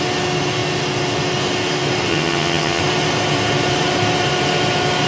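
Steady machine noise in a workshop: an even hiss with a held whine, starting abruptly just after the start and running at a constant level.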